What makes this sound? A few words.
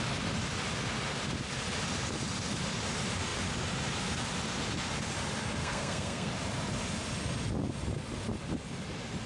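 freight train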